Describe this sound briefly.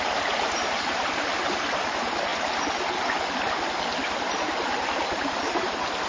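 Steady rushing of a flowing stream, an unbroken wash of water noise, with a faint high steady whine above it.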